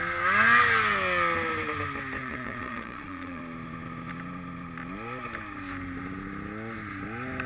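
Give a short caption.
Snowmobile engine working through deep powder, its pitch rising and falling as the throttle is opened and eased off.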